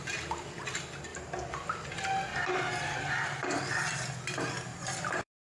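A spoon stirring thick palm-flour and jaggery batter in a stainless steel pot, scraping around the pan with a few sharper knocks against its side, over a low steady hum. The batter is starting to thicken. The sound cuts out for a moment near the end.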